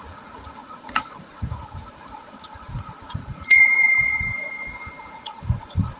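Soft chewing and eating sounds by hand, with a sharp click about a second in and, a little past halfway, a single bright metallic ding that rings out and fades over about a second and a half.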